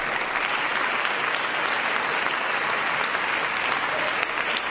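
Audience applauding steadily: dense, even clapping from a full house.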